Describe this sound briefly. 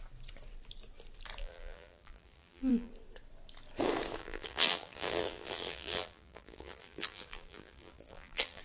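Close-miked eating: a person chewing and biting into sauce-coated seafood boil, with irregular crunches.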